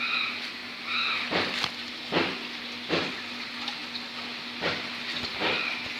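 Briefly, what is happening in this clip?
Dishes being washed by hand in a basin: a series of short clinks and knocks of crockery, about seven in all, over a steady hiss of running water and a low steady hum.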